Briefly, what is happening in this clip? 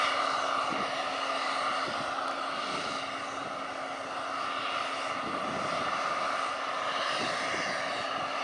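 Case IH Axial Flow 9230 combine harvester running under load, cutting and threshing wheat while unloading grain through its auger, with a Massey Ferguson 6499 tractor and grain trailer running alongside.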